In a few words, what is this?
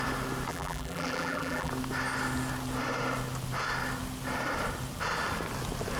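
breathing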